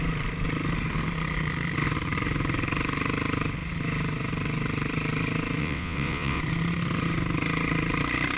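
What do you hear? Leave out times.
Enduro motorcycle engine running and revving as the bike rides over a dirt trail, heard from a helmet-mounted camera with wind noise and rattling knocks.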